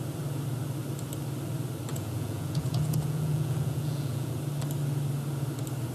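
Scattered computer keyboard key presses and mouse clicks, a handful of sharp ticks, over a steady low hum.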